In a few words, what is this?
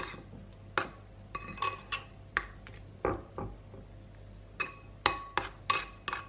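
spoon and bowl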